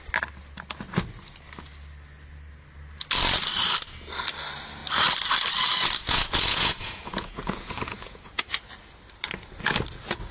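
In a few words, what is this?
impact wrench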